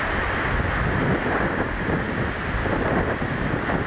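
Hurricane Katrina's wind blowing hard and steadily, buffeting the microphone, with storm-surge water washing across a flooded floor.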